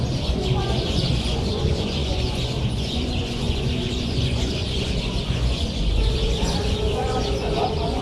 Gyumri, Arménie - Sparrows
In the main pedestrian road of Gyumri, a tree has one thousand sparrows. On the evening, it makes a lot of noise !